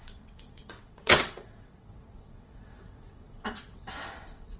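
A sharp thump about one and a half seconds in, then a softer knock and a short rustle just before four seconds, in a small room.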